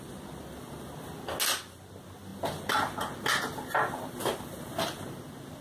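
Art supplies being handled: a quick run of about eight light clicks and clatters, small hard tools knocking together as one is picked out and taken up.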